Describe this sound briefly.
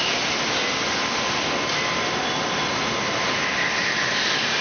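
Large industrial thermoforming machine running.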